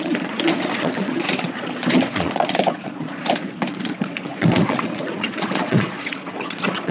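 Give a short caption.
Small waves lapping and slapping against a boat's hull, with irregular light knocks and splashes.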